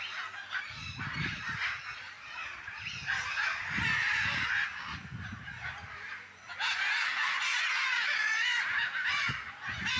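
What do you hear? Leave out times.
A chorus of many birds in aviary enclosures, calling and squawking at once with short, harsh, honk-like calls. It goes on without a break, with scattered low rumbles now and then.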